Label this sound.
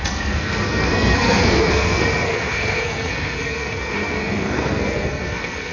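train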